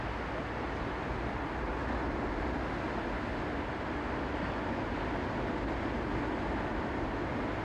adjusting my recording position in relation to a curved concrete sea barrier